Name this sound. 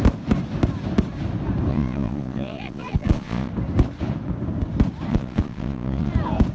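fireworks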